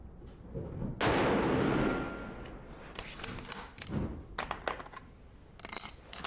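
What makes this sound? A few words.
rifle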